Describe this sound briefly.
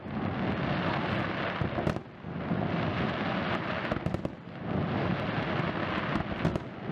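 Aerial firework shells bursting in a steady series.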